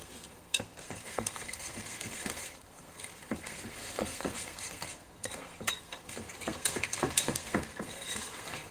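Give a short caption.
Wire whisk beating eggs into sugar, flour and cornstarch in a glass bowl: quick, irregular clicks of the wires against the glass.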